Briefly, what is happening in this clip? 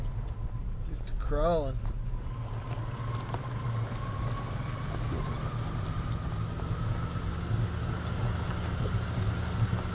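Jeep Grand Cherokee ZJ driving slowly on a gravel mountain trail: a steady low engine and tyre rumble with wind on the microphone.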